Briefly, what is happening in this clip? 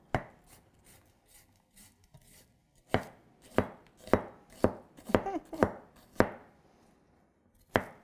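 Dragon Storm Fusion chef's knife chopping onion on a plastic cutting board.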